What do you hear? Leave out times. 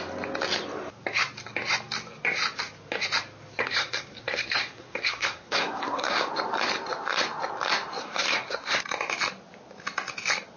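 Hook knife carving out the hollow of a small wooden bowl.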